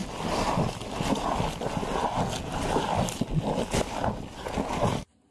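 Cow munching leafy greens close up: irregular crunching and rustling of the leaves as it eats, cutting off abruptly near the end.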